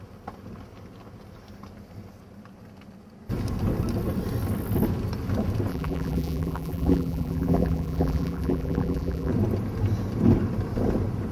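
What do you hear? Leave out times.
Moving car's road and wind noise heard from inside the vehicle.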